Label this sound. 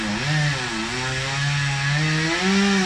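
chainsaw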